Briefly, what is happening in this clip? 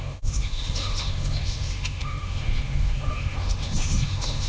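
Birds chirping over a steady low hum.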